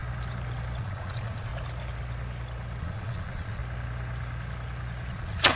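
A steady low engine-like hum, then a sudden loud splash of shallow water a little before the end.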